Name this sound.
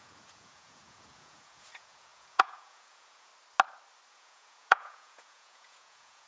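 maul on axe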